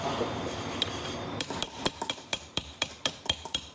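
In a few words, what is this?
clicking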